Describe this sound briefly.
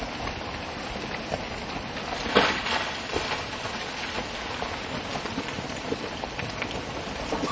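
Rockfall: loose rock and gravel pouring down a mountainside, heard as a steady crackling rattle.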